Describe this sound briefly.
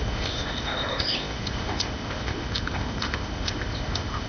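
Close-miked eating sounds: chewing and sharp wet mouth clicks and smacks, many times over, as rice and fish curry are eaten by hand.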